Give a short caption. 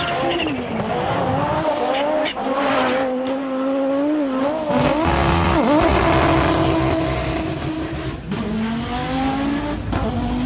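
Rally car engines revving hard, the pitch climbing and dropping again and again through gear changes and lifts, across several cut-together clips.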